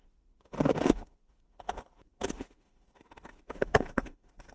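Small cardboard parcel sealed with plastic packing tape being opened by hand: a handful of short, irregular scratchy rips and scrapes as the tape is picked at and pulled, with the box rustling in between.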